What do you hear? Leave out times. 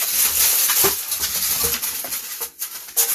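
Packaging being unwrapped by hand: wrapping torn and crinkled in uneven rustling bursts with sharp crackles and short pauses.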